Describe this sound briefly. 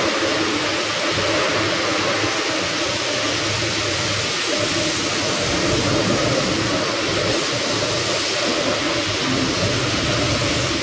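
Arc welding on a steel beam.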